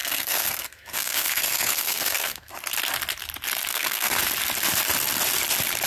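Clear plastic bags of packaged jewelry crinkling as they are handled and opened, in irregular bursts with a few short pauses.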